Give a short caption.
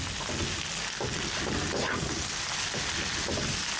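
Mustard greens and other chopped vegetables sizzling in a hot oiled pan.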